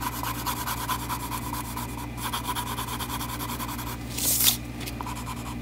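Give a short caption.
A Prismacolor Premier violet colored pencil scribbling on drawing paper in quick back-and-forth shading strokes, faint and even.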